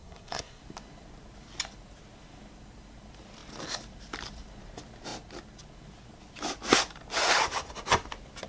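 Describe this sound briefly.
Plastic CD jewel cases handled in a cardboard slipcase, with light clicks and scrapes.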